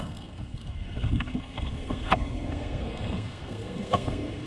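Sharp snap of a crossbow being shot at the very start, then low rumbling handling and wind noise on the microphone with two short sharp clicks.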